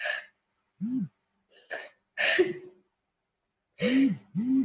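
A woman sobbing: a string of short gasping, catching breaths and brief broken cries, two cries close together near the end.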